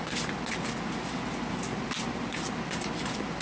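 A tarot deck being shuffled by hand, cards sliding and snapping together in faint, irregularly spaced clicks.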